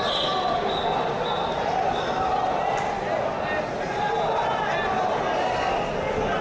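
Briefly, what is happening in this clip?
Echoing hall ambience of a wrestling tournament with many mats: overlapping voices of coaches and spectators, thuds on the mats, and several short high-pitched tones.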